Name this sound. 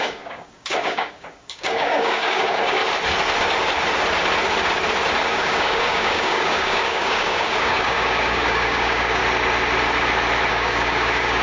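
diesel engine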